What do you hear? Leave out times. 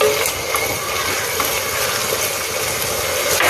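Chopped vegetables sizzling in a frying pan while a wooden spatula stirs and scrapes through them, with scattered small clicks.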